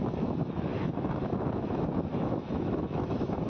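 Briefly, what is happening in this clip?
Steady, loud running noise of a vehicle crossing a bridge, mixed with wind buffeting the microphone.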